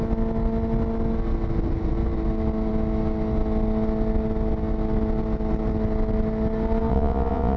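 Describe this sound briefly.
Sportbike engine running at a steady cruise, its pitch drifting slowly up and down, over wind rushing on the microphone.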